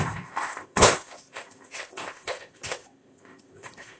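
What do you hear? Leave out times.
Knocks and plastic-and-metal clatter from a suspension rod being worked loose and pulled out of a Whirlpool Bravo top-load washer's cabinet.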